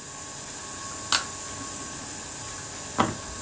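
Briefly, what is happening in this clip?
A few sharp little metallic clicks and taps from small parts and tweezers being handled on a Kodak Retina Reflex S camera body.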